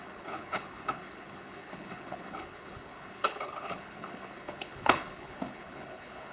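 Scattered light clicks and taps of hands handling the plastic shade of an IKEA LAMPAN table lamp, with a louder knock about four and a half seconds in.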